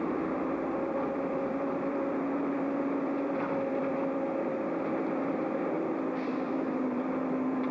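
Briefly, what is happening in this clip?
City bus engine and drivetrain running as the bus drives along, heard from the driver's cab: a steady whine whose pitch steps several times.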